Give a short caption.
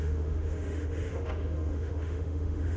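Steady, muffled low rumble of water moving against a GoPro camera at the lake surface, heard through the camera's waterproof case, with a few faint knocks.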